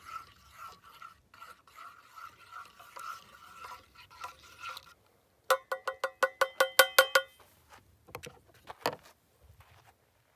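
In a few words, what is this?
spoon in mug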